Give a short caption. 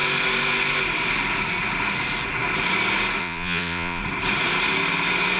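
Street stock race car's engine heard from inside the cockpit at racing speed, climbing in pitch under acceleration and dropping back as the driver lifts, again and again.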